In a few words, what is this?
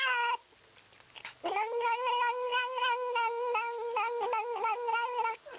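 kitten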